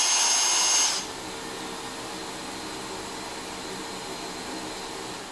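A Makita XGT 40 V cordless power tool's motor spins up at once to a high steady whine and is released after just over a second. The Makita VC004GL XGT vacuum, switched on automatically by the tool in auto-start mode, keeps running with a lower steady hum for a few seconds and then begins to wind down near the end.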